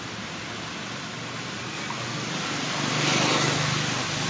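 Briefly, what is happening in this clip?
A motor vehicle passing by.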